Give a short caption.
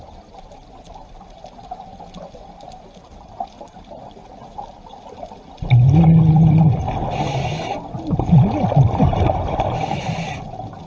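Underwater sound of a scuba diver breathing through a regulator: a steady low background noise.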